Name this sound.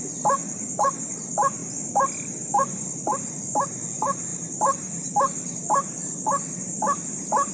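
bird call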